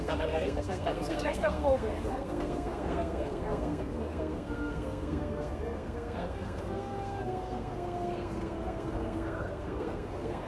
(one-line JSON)
{"title": "Charles Bridge", "description": "recording of soundwalk across the bridge by Peter Cusack.part of the Prague sounds project", "latitude": "50.09", "longitude": "14.41", "altitude": "177", "timezone": "Europe/Berlin"}